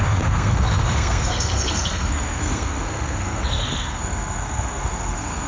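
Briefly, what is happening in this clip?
Steady high-pitched insect trill, like crickets or cicadas in riverside vegetation, over faint outdoor hiss.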